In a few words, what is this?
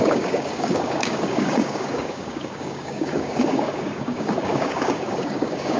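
waves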